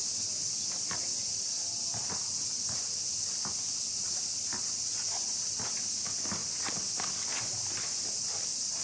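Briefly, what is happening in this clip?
A loud, steady chorus of insects runs high and unbroken over an outdoor basketball court. Beneath it come scattered sharp knocks of a basketball bouncing on asphalt and players' footsteps, with a few faint voices now and then.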